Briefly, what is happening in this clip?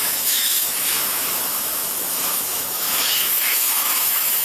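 High-pressure water jet from a 3000 psi pressure washer hissing as it blasts against plastic chairs.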